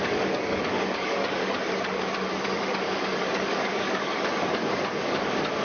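Sheetfed offset printing press running: a steady mechanical din with light ticks through it.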